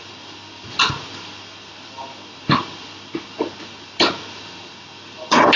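Pool cue and balls clicking: a few short, sharp knocks spaced a second or so apart, one of them the cue tip striking the cue ball about three and a half seconds in. A loud burst of noise starts near the end.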